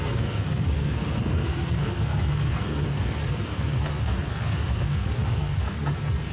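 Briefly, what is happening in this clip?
Toyota Tacoma pickup driving along a dirt trail: a steady low engine and drivetrain rumble with an even hiss of tyres on dirt.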